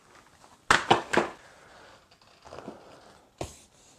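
Plastic wrapping and PVC boat fabric rustling and crinkling as a packed inflatable boat is handled, with a quick run of three sharp crackles about a second in and a single sharp click near the end.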